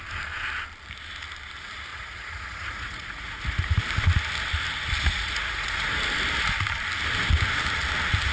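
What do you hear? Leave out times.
Skis hissing and scraping over packed snow on a downhill run, with low thumps of wind buffeting the camera microphone.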